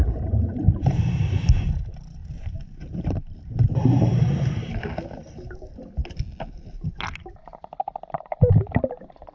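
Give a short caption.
Scuba regulator breathing heard underwater.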